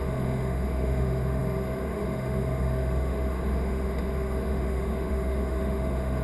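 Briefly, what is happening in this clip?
Cabin sound of a Cessna 414A in flight: its twin turbocharged Continental piston engines and propellers droning steadily, with a throbbing beat between the two engines.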